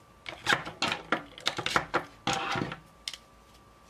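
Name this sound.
bottles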